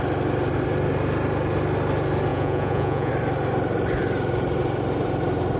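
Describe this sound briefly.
Motorcycle engine running at a steady speed while riding along a dirt lane.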